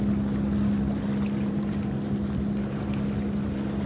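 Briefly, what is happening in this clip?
A boat engine running steadily, a constant hum, with wind and water noise behind it.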